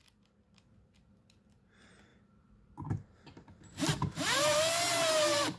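Cordless drill/driver driving a screw into a metal junction box cover: the motor runs for about two seconds near the end, its whine rising in pitch as it speeds up and falling as it slows. A single click comes about three seconds in.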